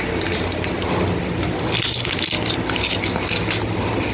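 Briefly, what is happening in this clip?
Yellow slime mixed with chunks of grey clay being squeezed and stretched by hand.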